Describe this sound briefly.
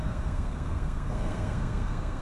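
2024 KTM Duke 390's single-cylinder engine and exhaust pulling away and accelerating up through the gears. The pitch climbs in each gear and drops sharply at each shift, several times over.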